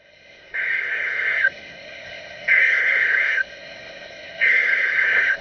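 Three bursts of EAS SAME header data tones, each just under a second and spaced about two seconds apart, from NOAA Weather Radio playing through a Midland weather alert radio's speaker, with steady radio static hiss between them. This is the coded header that opens an emergency alert broadcast, here a dust storm warning.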